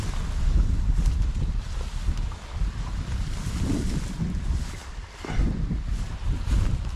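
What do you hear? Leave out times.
Bracken fronds brushing and rustling against the body and a pole-mounted GoPro microphone while someone pushes through dense ferns, with irregular low handling rumbles and knocks on the mic.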